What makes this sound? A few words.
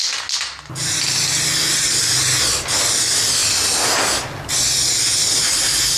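spray can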